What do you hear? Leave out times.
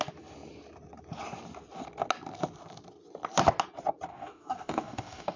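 A Hot Wheels blister card being opened by hand: the cardboard backing tearing and the clear plastic blister crinkling, in irregular crackles, rustles and sharp snaps.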